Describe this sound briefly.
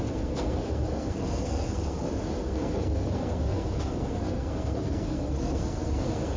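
Steady rumble inside the cab of an EMD F59PH diesel locomotive under way, its 12-cylinder 710 engine and wheels on the rails running together, with a few light clicks from the track.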